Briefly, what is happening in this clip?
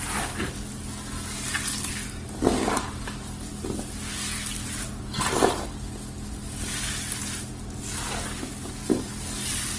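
Hands kneading an oily bulgur-and-mince çiğ köfte mixture against a dimpled stainless steel tray.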